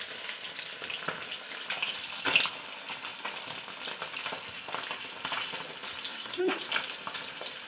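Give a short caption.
Fish sizzling and crackling as it shallow-fries in hot oil in a kadhai, with a metal spatula clicking and scraping against the pan a few times as the fish is turned.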